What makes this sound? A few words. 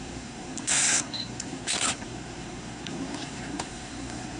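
lens autofocus motor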